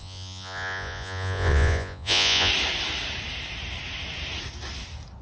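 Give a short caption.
Boxer dog breathing hard and snorting through its nose while holding a rubber ball in its mouth.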